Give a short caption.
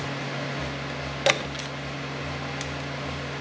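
Several sharp metallic clicks.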